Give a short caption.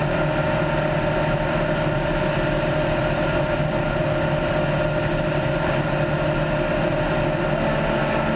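Retired NASCAR stock car's engine running at a steady speed on the open road, its pitch holding constant with no gear changes or revving, over a haze of wind and tyre noise heard from on board.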